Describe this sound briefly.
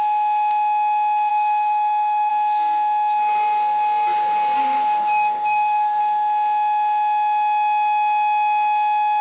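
Loud, steady pure tone at about 840 Hz, with faint overtones, from a high-power speaker driven by a signal generator and amplifier. It is tuned to the champagne glass's resonant frequency of 841.5 Hz to set the glass vibrating.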